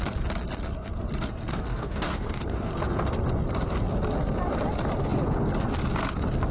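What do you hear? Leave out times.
Wind rumble on the microphone and rolling road noise from riding along a paved trail, with frequent clicks and rattles.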